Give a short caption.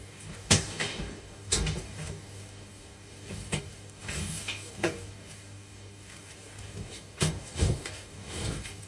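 Irregular clinks, clanks and knocks of metal tools and parts being picked up, set down and worked by hand, with a few louder knocks, over a steady low hum.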